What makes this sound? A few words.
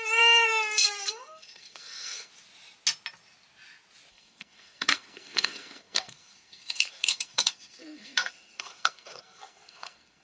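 dishes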